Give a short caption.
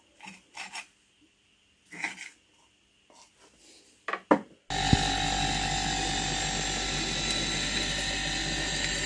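A few short taps and clicks.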